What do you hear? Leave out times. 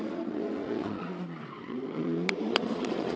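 Nissan Silvia S14's turbocharged SR20 four-cylinder revving up and down as the car drifts around the track, with tyres skidding, heard from trackside.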